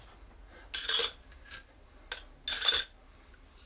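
Steel drill bits and a chisel bit clinking against each other and being set into a plastic tool case, in two short clatters about a second and a half apart.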